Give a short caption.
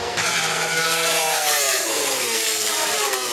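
Several racing motorcycles passing at speed one after another. Their high engine notes repeatedly fall in pitch and jump back up as the riders brake and shift down.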